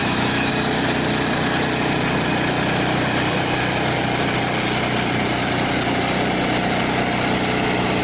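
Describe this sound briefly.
Frontier OS23 portable band sawmill's small gasoline engine running steadily with its new band blade turning.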